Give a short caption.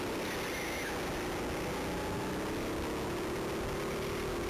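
Go-kart engine heard from onboard, loud and unbroken, its pitch rising and falling as the kart speeds up and slows through a string of tight corners.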